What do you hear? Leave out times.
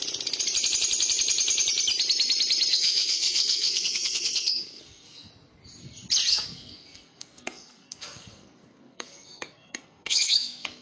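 Fischer's lovebird chirping sharply at intervals.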